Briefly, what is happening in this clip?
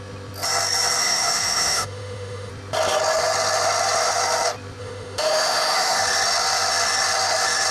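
Bench grinder motor running with a steady hum while a small square steel tool bit is pressed to the grinding wheel in repeated passes.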